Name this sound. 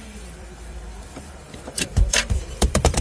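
car parts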